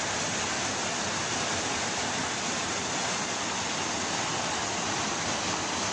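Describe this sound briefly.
Steady rushing noise of a waterfall and fast-flowing river water.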